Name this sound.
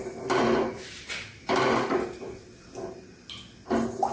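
spatula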